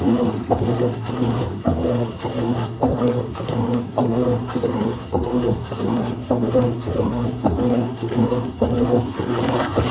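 Consul 13 kg top-loading washing machine agitating a load of clothes in water: a steady motor hum with a rhythmic churn, roughly two strokes a second. Water splashing near the end as a hand pushes clothes under.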